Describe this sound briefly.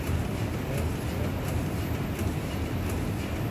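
Large stationary steam pumping engines running.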